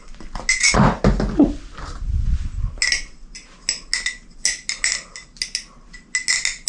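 Bbbarfly Barracuda V2 balisong trainer being flipped: the handles and latch clack and clink against each other in quick, irregular rhythm, each click ringing briefly. About half a second in comes a louder knock with a low thud.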